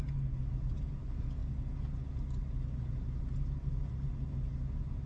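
Steady low engine rumble of a vehicle in motion, even throughout with no changes.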